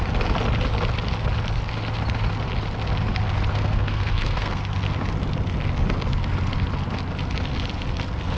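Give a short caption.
Wind rushing over the microphone while cycling, a steady low rumble with a constant crackle. It surges louder a few times.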